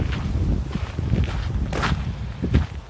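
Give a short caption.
Footsteps walking along a gravel trail.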